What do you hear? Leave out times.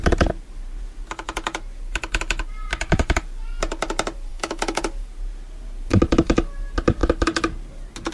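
Typing on a Redragon K530 Pro mechanical keyboard fitted with Akko V3 Cream Yellow linear switches: a run of key clacks.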